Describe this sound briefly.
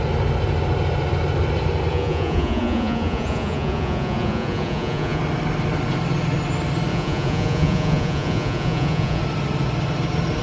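Boom truck crane's engine running steadily under load.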